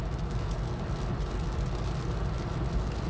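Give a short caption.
Steady road noise inside a car's cabin at highway speed, 76 to 80 mph: a constant low rumble of tyres and engine with wind noise, unchanging throughout.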